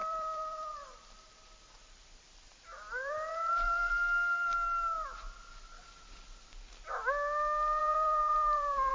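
Coyote howls: three long howls, each rising quickly to a held pitch and dropping off at the end. The first is already sounding and ends about half a second in.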